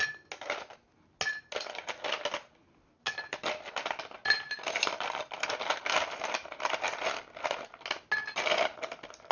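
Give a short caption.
Ice cubes picked up one after another with metal tongs and dropped into a cut-crystal mixing glass of Negroni, clinking against the glass and each other in an uneven series, some hits leaving the glass briefly ringing.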